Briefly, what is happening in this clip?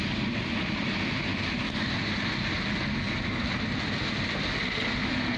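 Heavy rain on a moving vehicle, heard from inside: a steady hiss of rain and spray over the low, steady hum of the engine and road.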